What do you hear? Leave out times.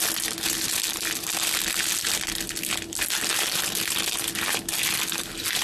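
Plastic piping bag crinkling and crackling as it is squeezed, pushing red slime out onto a bed of foam beads.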